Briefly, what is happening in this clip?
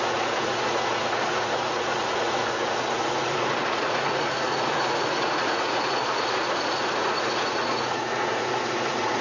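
Vertical milling machine cutting a metal plate held in its vise: the spindle runs steadily under the hiss and chatter of the cutter, the sound shifting a few times as the cut changes.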